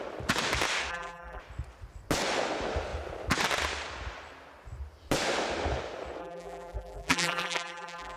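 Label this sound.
fireworks cake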